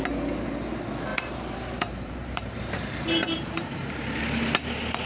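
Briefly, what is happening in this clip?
Scattered sharp knocks and clinks of butcher's knives against a wooden chopping block.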